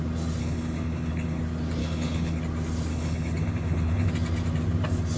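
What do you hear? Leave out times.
A steady low hum, with a few light clicks and soft rustles from a new potentiometer and a length of wire being handled by hand.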